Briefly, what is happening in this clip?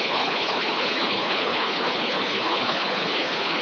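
Shallow, rocky river rushing over stones and small rapids: a steady, even sound of running water.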